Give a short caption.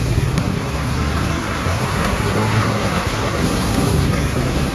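Roadside traffic noise: a steady low rumble with a hiss over it, broken by a few sharp clicks.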